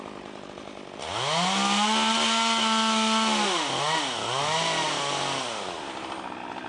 Soundscapes > Other
Stihl chainsaw
Crew from Malamute Tree Services uses a chainsaw to remove branches from a May tree at a residence in the Riverdale neighbourhood of Whitehorse, Yukon. Sounds include both idling and intermittent sawing. Recorded on handheld Zoom H2n in stereo on August 26, 2025.